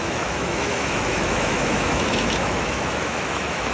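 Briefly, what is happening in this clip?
Steady rushing noise of wind and surf at the shore.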